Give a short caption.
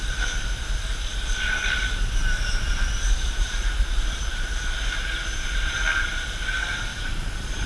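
A small aircraft flying overhead gives a steady high whine that wavers a little in pitch and swells now and then. Wind rumbles on the microphone throughout.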